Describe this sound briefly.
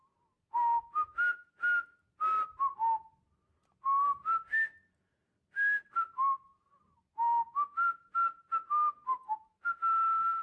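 A person whistling a relaxed tune in short phrases of rising and falling notes with brief pauses between them, ending on a held, wavering note.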